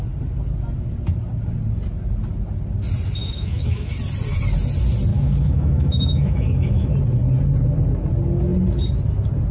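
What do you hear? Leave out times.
City bus engine and road rumble heard from inside the cabin.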